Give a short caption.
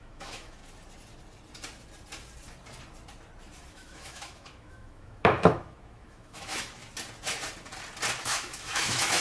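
Kitchenware being handled: scattered sharp clacks and knocks.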